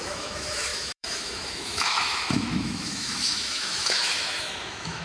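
Ice hockey skates scraping and hissing on the rink ice during play. The hiss grows heavier about two seconds in, with a couple of sharp clicks. The sound drops out for an instant about a second in.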